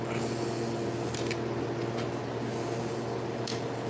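Soft plastic fishing lures being set down and handled on a tabletop: a few faint light taps, the sharpest near the end, over a steady low room hum.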